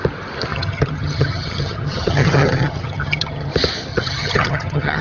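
Shallow seawater sloshing and splashing around wading legs, with scattered sharp clicks and knocks. A louder, low rush comes about two and a half seconds in.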